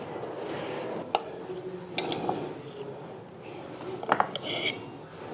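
A metal knife clinking and scraping against a stainless steel plate while cutting and lifting a wedge of set agar milk pudding. There are a few sharp clinks, the loudest about four seconds in, followed by a short metallic ring.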